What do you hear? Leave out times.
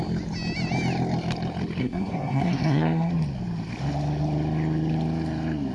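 Jet ski engine opening up suddenly and running hard as the craft pulls away.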